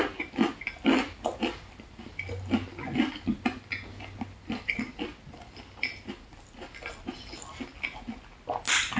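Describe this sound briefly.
Bites into a slice of pesto, mozzarella and tomato pizza.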